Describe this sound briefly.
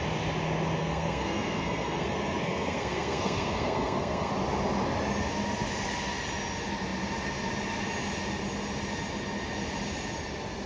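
Jet engines of taxiing aircraft running near idle: a steady rumble and hiss with a constant whine.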